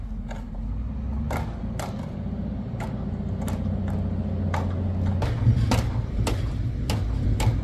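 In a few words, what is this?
footsteps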